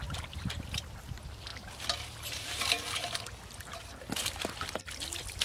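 Shallow muddy water sloshing and trickling, with irregular small splashes, as a man wades barefoot and scoops at the surface with a steel bowl.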